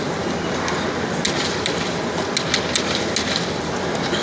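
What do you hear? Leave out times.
Bamboo shinai knocking together as two kendo fencers probe with crossed swords.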